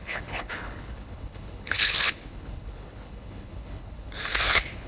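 Pencil drawn along the edge of a voussoir template on a brick, marking it for cutting: two short scratchy strokes, about two seconds in and again near the end.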